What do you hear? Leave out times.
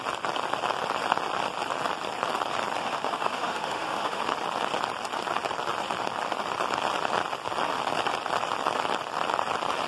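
Heavy rain falling steadily on clay-tiled roofs, a dense, even hiss that holds without a break.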